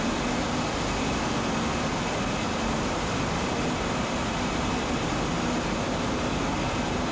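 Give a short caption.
Tea-processing machinery running steadily: motors, a large rotating drum and conveyor belts carrying cut green tea leaf, a loud even mechanical din with a constant low hum.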